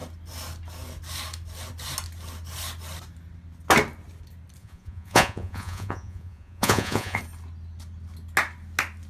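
Wood fire burning in a barbecue pit, with several sharp cracks and pops, the loudest about four and five and a half seconds in. It opens with a quick run of rhythmic scratchy strokes, about three a second, and a steady low hum runs underneath.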